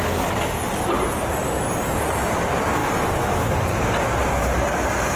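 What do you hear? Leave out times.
City street traffic: trucks, a bus and cars running and passing, a steady low engine rumble that swells and fades as heavier vehicles go by.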